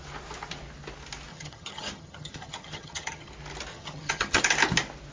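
Small metal clicks and rattles of a chain and hook being unhooked from a hanging loaded bucket, growing louder and busier about four seconds in.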